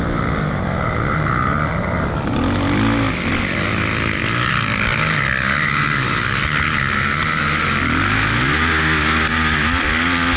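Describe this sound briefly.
Off-road racing dirt bike engine ridden hard on a trail, its pitch repeatedly rising and falling as the throttle is opened and closed through the gears.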